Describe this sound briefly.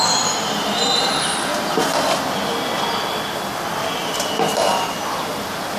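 Ladle knocking a few times against a stainless-steel pot while scooping and pouring idli batter.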